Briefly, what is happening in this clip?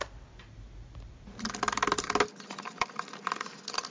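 Slime being kneaded and poked by hand: dense, loud crackling and popping clicks.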